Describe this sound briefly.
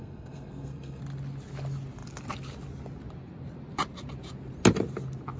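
A cardboard baking soda box being handled and slit open with a utility knife, with scraping and rustling.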